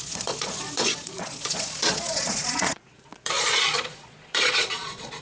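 A metal spatula scrapes and tosses fried rice in a steel wok over a sizzle, in sharp strokes about twice a second. The sound cuts off abruptly about two and a half seconds in. After a short break there is more brief scraping and one last sharp stroke.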